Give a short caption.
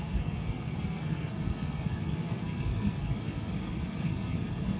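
Fully loaded semi-truck's diesel engine and road noise, heard from inside the cab at highway speed: a steady low drone.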